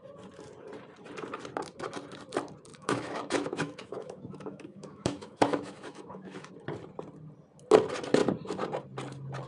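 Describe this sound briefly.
A cardboard shipping box being opened by hand: a pointed tool scraping and cutting through packing tape, with tape tearing and cardboard rubbing in irregular scratches and clicks.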